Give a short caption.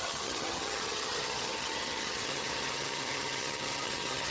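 Subaru Legacy B4 2.0i's EJ20 flat-four engine being free-revved with no load.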